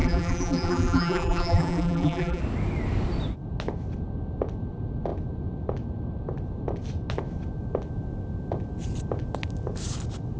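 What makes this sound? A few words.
rumble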